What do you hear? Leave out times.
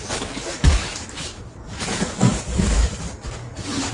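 Large corrugated cardboard sheets being handled and cut with a box cutter: uneven scraping and rustling of cardboard, with a few sharp knocks.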